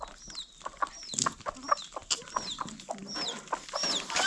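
Chickens clucking, with short, high, falling chirps repeating about twice a second among scattered light taps, and a louder call near the end.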